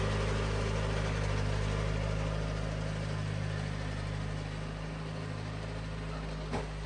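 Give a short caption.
1992 John Deere 318 garden tractor's two-cylinder Onan engine running steadily under load, driving a front-mounted snowblower through wet, heavy snow.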